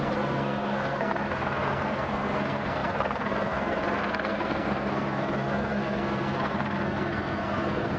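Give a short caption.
A steady engine drone with a constant low hum that holds the same pitch throughout, over a rushing noise.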